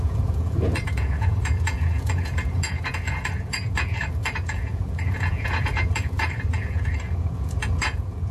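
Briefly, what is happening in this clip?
A metal spoon clinks and scrapes against a small ceramic bowl while a sauce is stirred.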